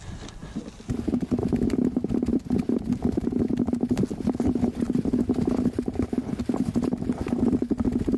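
An enduro motorcycle engine running at idle. It starts about a second in and keeps up a steady, rapid pulsing.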